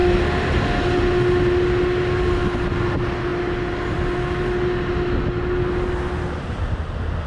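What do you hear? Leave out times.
Articulated diesel city buses passing close by with steady road traffic, engines running and tyres on the road.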